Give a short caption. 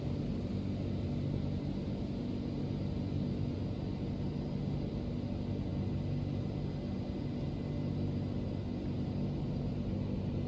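Automatic rollover car wash running around the car, heard from inside the cabin: a steady low mechanical rumble and hum under a hiss of water on the bodywork.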